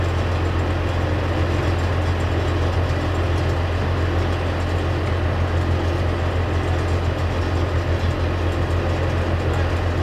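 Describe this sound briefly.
Heavy diesel engine of the on-site equipment running steadily with a deep, even hum.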